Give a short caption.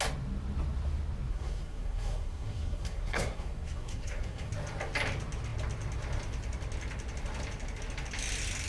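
Rapid ratcheting clicks from work on a Dutch bike's rear wheel, with a few sharper clicks in between.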